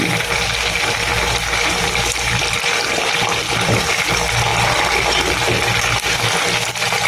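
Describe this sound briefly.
Chicken pieces deep-frying in hot oil in a stainless steel pot, a steady sizzle that runs without a break.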